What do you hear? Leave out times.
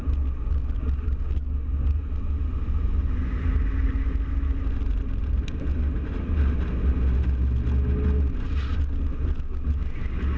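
Chevrolet S10 pickup accelerating hard through an autocross course, its engine revving up and falling back several times over a heavy, steady low rumble.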